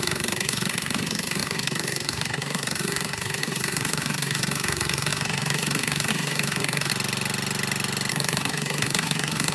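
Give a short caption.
Small OHV engine running steadily at an even idle.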